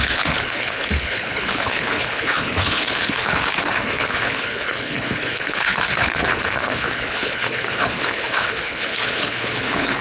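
Thin clear plastic zip-top bags crinkling as soft plastic grub baits are handled inside them. The crinkles come in short scattered spells, the loudest a little past the middle.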